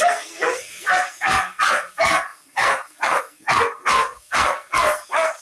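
A dog barking fast and steadily at a vacuum cleaner nozzle, about two to three sharp barks a second.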